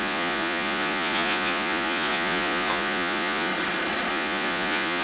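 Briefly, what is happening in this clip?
Steady hiss with a few light, sharp clicks and taps.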